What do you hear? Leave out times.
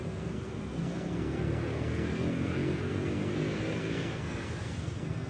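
Street traffic: motorcycle and tricycle engines running close by.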